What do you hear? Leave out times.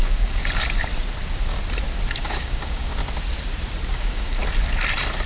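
Wind buffeting the microphone in a steady low rumble, with waves slapping and sloshing irregularly against the side of a small boat on a choppy sea.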